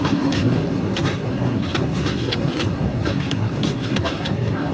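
Ballpoint pen writing on paper: faint, irregular scratches and ticks as letters and symbols are written.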